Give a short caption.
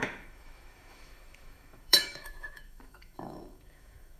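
Spoons clinking and scraping against ceramic soup plates as two people eat.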